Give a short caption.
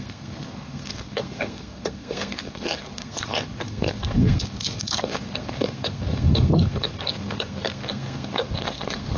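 Close-miked biting and chewing of a hot dog sandwich in a soft bun, with many small mouth clicks.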